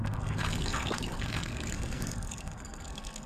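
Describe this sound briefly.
Water splashing and trickling as a small hooked trout is brought up at the side of a kayak and lifted out of the lake, with scattered sharp clicks and knocks.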